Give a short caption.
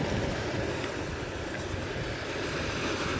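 Ocean surf washing in, with wind buffeting the microphone in a steady rushing noise.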